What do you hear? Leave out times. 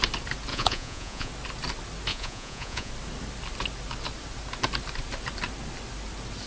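Typing on a computer keyboard: an irregular run of keystroke clicks as a short search term is entered, over a steady low background hum.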